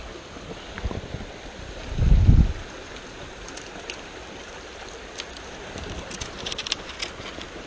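Small shallow stream running over rocks: a steady rush of water. About two and a half seconds in, a brief low rumble on the microphone is the loudest thing.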